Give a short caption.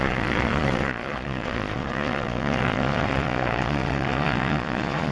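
Bell 407 helicopter flying by, its four-blade main rotor and single turbine engine making a steady tonal hum as it approaches. The sound grows louder and rougher as the helicopter passes close overhead.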